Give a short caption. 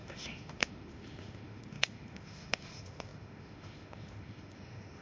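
Birds chirping on and off in short calls, with a few sharp, isolated clicks scattered through.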